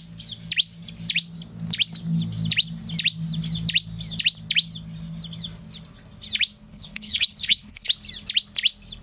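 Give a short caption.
Bar-winged prinia (ciblek) calling.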